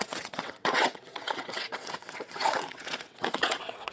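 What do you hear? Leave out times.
Clear plastic shrink-wrap and foil wrapping crinkling and tearing as a trading card box and its wrapped packs are opened by hand, in irregular crackles and rustles.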